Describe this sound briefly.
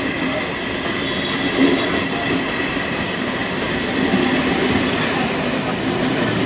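Eastern Railway electric multiple unit (EMU) local train passing close by, its coaches rolling on the rails with a thin, high, steady whine over the rumble.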